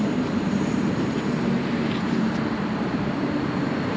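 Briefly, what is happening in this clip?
A steady engine drone with a low hum, holding at a constant level throughout.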